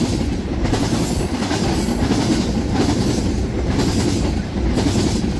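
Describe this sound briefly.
Freight train rolling past close by, its tank cars, boxcars and hoppers making a steady low rumble. Over the rumble comes a regular clickety-clack of wheels crossing rail joints, repeating evenly.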